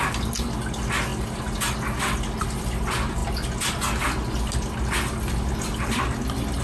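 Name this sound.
aquarium filter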